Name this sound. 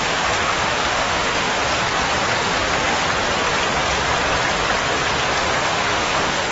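rain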